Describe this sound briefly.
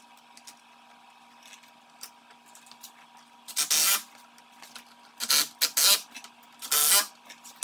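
Metal clinks and knocks as a steel mounting bracket is handled and fitted against a car's bumper beam.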